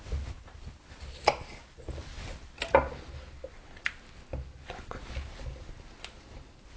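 Raw cauliflower florets being snapped apart by hand and set down on a wooden cutting board: scattered faint crisp cracks and light knocks, the loudest about two and a half seconds in.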